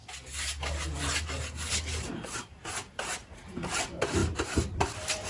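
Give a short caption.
Paintbrush spreading thinned dope sanding sealer over a wooden model boat hull: faint, irregular rubbing brush strokes with small clicks and knocks as the brush and hull are handled.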